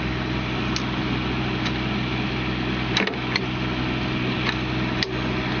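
Engine idling with a steady hum, and a few light metal clicks as a lift gate's safety pin is worked loose by hand.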